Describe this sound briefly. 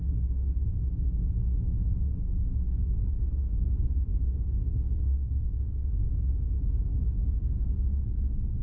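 PESA Twist II 2010N low-floor tram running, heard from the driver's cab: a steady low rumble of the running gear on the rails.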